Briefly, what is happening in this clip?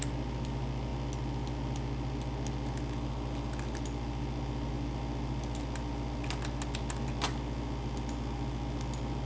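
Scattered clicks of a computer keyboard and mouse, a few at a time with pauses between, over a steady low electrical hum.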